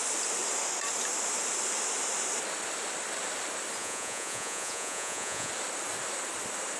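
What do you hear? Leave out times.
Steady rushing water noise from a river or stream.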